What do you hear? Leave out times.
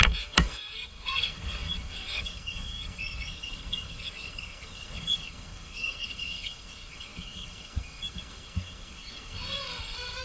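King penguin colony calling.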